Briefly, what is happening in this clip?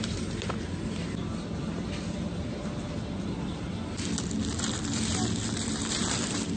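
Supermarket ambience: a steady low hum.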